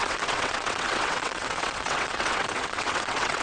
path of seasons, vineyard, piramida - rain on umbrella